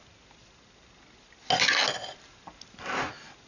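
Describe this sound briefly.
Metal palette knife spreading whipped cream over a cake, soft and faint.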